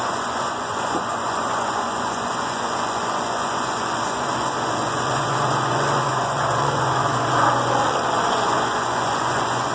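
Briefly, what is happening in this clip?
Water spraying from a garden hose nozzle onto large banana leaves: a steady hiss.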